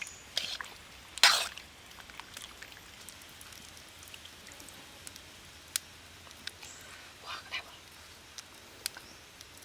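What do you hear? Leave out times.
Live water snakes dropped and pushed into a wok of hot water: scattered splashes and sloshes.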